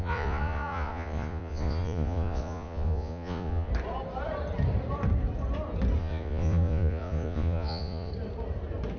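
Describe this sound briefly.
Basketball being dribbled on a hardwood gym floor during a game, repeated low thumps among the steady chatter and voices of spectators in a large gym.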